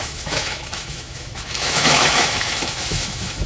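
Rustling and shuffling noises, with one louder rustle about one and a half seconds in.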